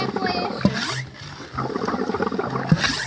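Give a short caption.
Children talking while a water-filled plastic soda-bottle rocket on its launch pad is pressurized with air through a hose, with repeated short knocks and splashy noise from the pumping.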